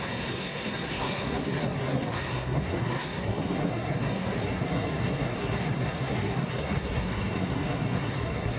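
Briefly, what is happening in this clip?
Freight cars rolling slowly past: steel wheels running on the rails in a steady rumble, with a thin high squeal from the wheels at times.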